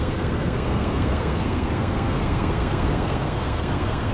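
Loud, steady rush of freefall wind buffeting a helmet-mounted camera's microphone as skydivers fall together in formation.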